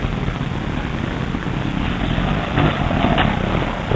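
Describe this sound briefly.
Trials motorcycle engines revving in repeated bursts and dropping back as riders pick their way up a rocky stream bed.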